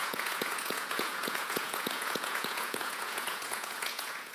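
Audience applauding, with one person's louder claps close to the microphone standing out at about three a second. The applause dies away near the end.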